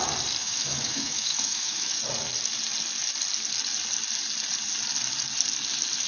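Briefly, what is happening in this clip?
Oil sizzling steadily in a frying pan around roasting tomatoes and garlic cloves, with a metal fork scraping in the pan a few times as the softened tomato skins are peeled off.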